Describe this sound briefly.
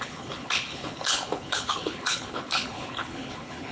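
Close-miked eating sounds.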